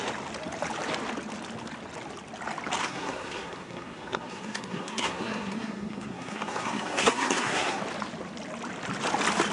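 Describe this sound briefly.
An Irish Setter wading in shallow lake water.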